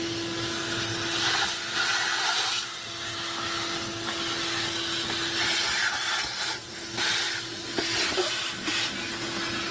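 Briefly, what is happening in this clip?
A vacuum cleaner running steadily: an even motor hum under loud rushing suction that swells and dips as the nozzle works over a dirty part.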